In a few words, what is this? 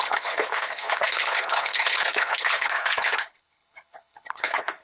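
plastic packaging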